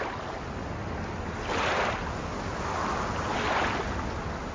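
A soft rushing noise like surf washing in, swelling twice: about two seconds in and again near four seconds.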